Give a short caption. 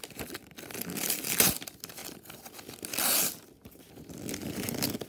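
Gift wrapping paper being torn and crumpled off a cardboard box by hand, in irregular rips and rustles.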